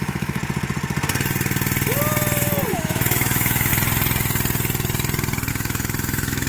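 Mini bike's small engine running with a fast, even putter, then revving up about a second in as the bike pulls away under load.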